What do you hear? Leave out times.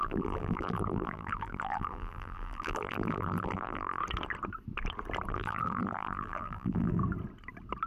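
Muffled underwater gurgling and water moving against the camera housing during a freediving dive, rising and falling unevenly with a few sharp knocks.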